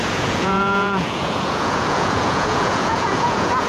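Mountain stream rushing over rocks, a steady hiss of running water. About a second in, a person's voice holds one short note for half a second, and faint voices come in near the end.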